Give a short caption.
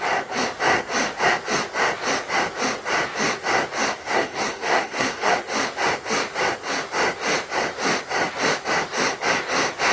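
Breath of fire: rapid, forceful breathing through the nose in a quick, even rhythm of short breaths, each exhale pumped out by the navel and diaphragm.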